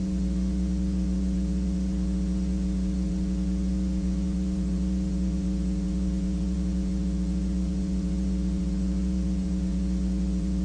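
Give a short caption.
Steady electrical mains hum: a low buzz with several overtones over a faint hiss, unchanging throughout.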